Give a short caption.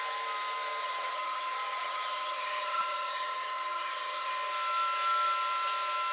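Table saw running steadily as plywood panels are pushed through it. A standard blade, not a dado set, cuts the slide grooves one shallow pass at a time.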